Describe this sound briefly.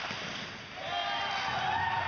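Ice hockey play in an echoing rink.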